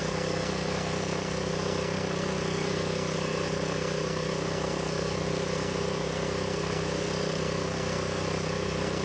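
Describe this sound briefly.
Pressure washer running steadily at one even pitch, with a constant hiss of spray.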